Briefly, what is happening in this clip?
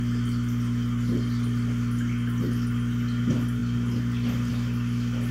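Steady low electric hum of an aquarium pump.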